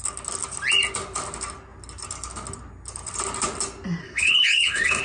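A lovebird clicking and rattling its beak against the metal bars and door clip of its cage in quick runs, trying to break out. Short chirping calls come about a second in and again near the end.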